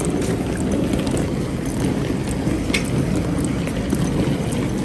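Wheeled suitcase rolling over paving stones: a steady low rumble with faint scattered clicks as the wheels cross the joints.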